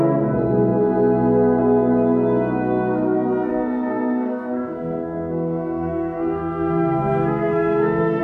Canesianum Blasmusikkapelle Mariahilf/St. Nikolaus, vogelweide, waltherpark, st. Nikolaus, mariahilf, innsbruck, stadtpotentiale 2017, bird lab, mapping waltherpark realities, kulturverein vogelweide